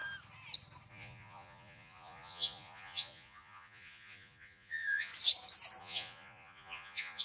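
Short, loud, high-pitched animal squeaks: two about two and a half to three seconds in, then a quicker run of four or five from about five seconds in to near the end.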